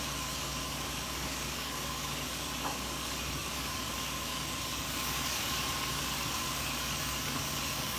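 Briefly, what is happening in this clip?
Sawmill machinery running steadily, a constant engine-like drone with hiss and no distinct cuts or knocks.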